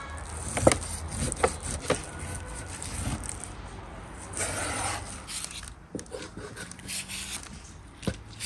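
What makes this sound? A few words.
rooster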